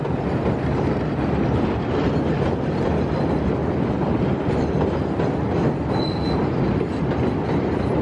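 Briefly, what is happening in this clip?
A CTA 5000-series elevated train running close by on steel track: loud steady wheel-on-rail noise with clicking over the joints and a brief high wheel squeal.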